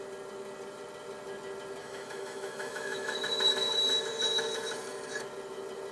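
Bandsaw running steadily while its blade cuts through a block of laminated coloured plywood. The sound swells in the middle, with a thin high whine over the cutting noise, then drops back to the motor's steady hum.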